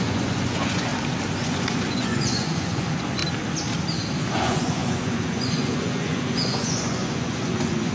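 Forest ambience: short high bird calls repeating about once a second over a steady low hum.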